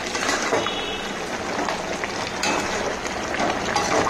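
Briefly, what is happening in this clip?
Chicken curry sizzling steadily in a kadai on the stove.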